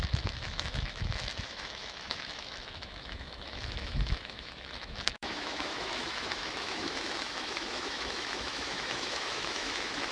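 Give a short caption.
Steady hiss of rain and rushing muddy floodwater.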